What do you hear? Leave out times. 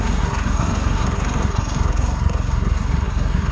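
Massey Ferguson 461 tractor's diesel engine running steadily at an even pulse, heard from the driver's seat as the tractor drives along.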